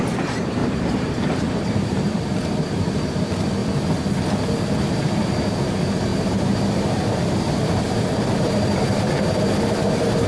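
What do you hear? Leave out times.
A train running on rails, a steady rumbling noise.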